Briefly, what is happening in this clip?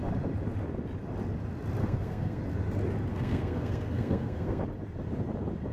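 Freight train of flatcars loaded with steel coils rolling past: a steady rumble of steel wheels on the rails, with a click now and then.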